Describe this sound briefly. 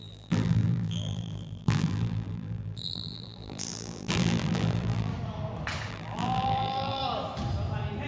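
Indoor volleyball rally in a gym: the ball struck by hands and arms and hitting the floor in sharp smacks, more than a dozen over the stretch, each echoing off the hall's walls. Short high squeaks of sneakers on the hardwood floor and players' shouts come between the hits.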